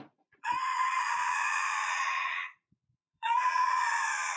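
An elephant trumpeting twice: one long call of about two seconds, then after a short gap a second call.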